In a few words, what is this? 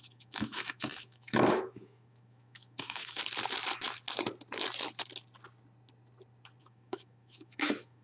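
card pack wrapper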